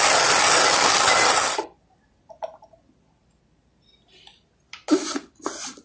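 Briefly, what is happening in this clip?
Coffee brewing gear being handled on a countertop.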